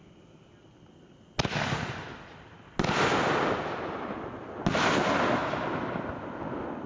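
Aerial fireworks bursting: three sharp bangs, the second about a second and a half after the first and the third about two seconds later. Each bang is followed by a long fading tail.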